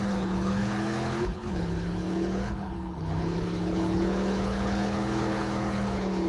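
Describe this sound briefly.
Chevrolet C10 drift truck's engine held at high, nearly steady revs under load, heard from inside the cab.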